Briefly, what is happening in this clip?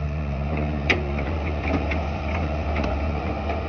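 Komatsu PC200 hydraulic excavator's diesel engine running steadily, with a few sharp metallic clanks as the boom and bucket are worked.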